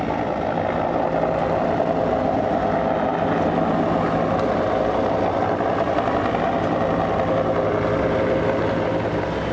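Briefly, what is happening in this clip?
Helicopter hovering low over the water, its rotor and turbine engine running loudly and steadily.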